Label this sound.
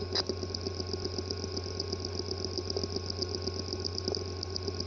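hard drive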